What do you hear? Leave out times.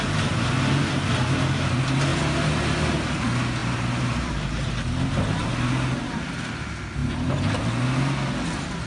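Diesel dump truck engines running hard under heavy load while a truck stuck in mud is pulled free.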